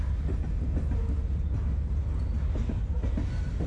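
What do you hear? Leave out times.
BNSF coal train passing close by.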